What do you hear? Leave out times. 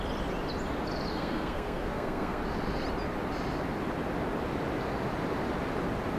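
Steady wind rushing through forest trees.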